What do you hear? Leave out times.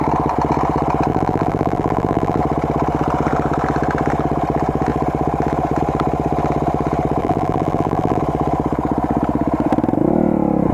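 Enduro motorcycle engine running at a steady pitch.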